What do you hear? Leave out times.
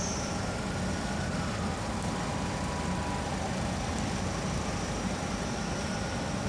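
Steady hiss of rain and water on a hail-covered street, with car engines running underneath.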